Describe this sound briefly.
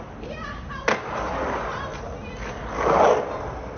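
Skateboard polyurethane wheels rolling over a concrete bowl, a steady rumble broken by several sharp clacks and knocks of the board.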